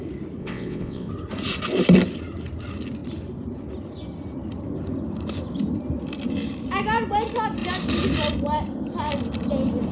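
Indistinct children's voices in the background, with one sharp thump about one and a half seconds in.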